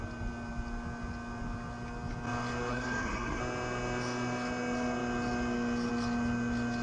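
RC model plane's motor and propeller running at steady throttle in flight, a steady whine. About two and a half seconds in, a rushing wind noise joins it, as heard from the camera mounted on the plane.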